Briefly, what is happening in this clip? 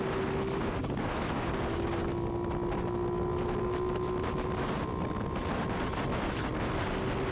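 Motorcycle engine running at a steady cruise, its note drifting slightly up and down, under heavy wind noise buffeting the microphone.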